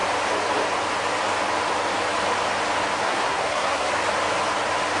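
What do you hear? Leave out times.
Steady rush of running water in an indoor concrete koi pond, like pond water pouring in from a filter return, with a faint steady hum.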